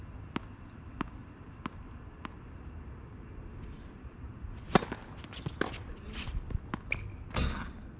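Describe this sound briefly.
Tennis balls struck by rackets and bouncing on the court during rallies.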